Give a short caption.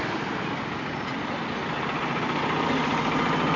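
Passing road traffic, its noise swelling and fading as vehicles go by.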